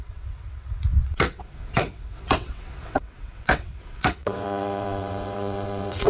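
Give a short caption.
Hammer blows on steel rod as it is bent into a ring: sharp knocks in spurts.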